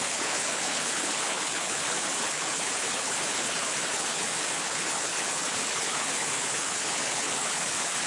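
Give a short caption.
Floodwater rushing past in a swollen creek, a loud, steady rush of water.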